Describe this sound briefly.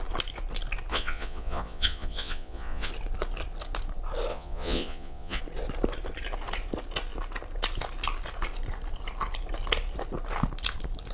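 Close-miked mouth sounds of eating boiled whole squid: wet, irregular chewing and biting with lip-smacking clicks.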